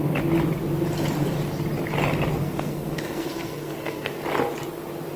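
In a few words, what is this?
pasta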